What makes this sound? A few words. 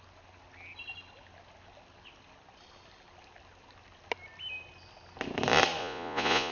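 dirt bike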